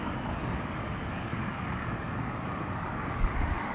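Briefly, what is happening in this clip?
Road traffic nearby.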